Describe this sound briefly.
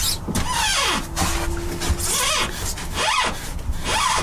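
Plastic water-tank fitting being turned by hand on its thread, squeaking as it rubs.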